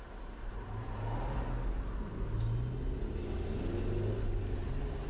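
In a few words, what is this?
car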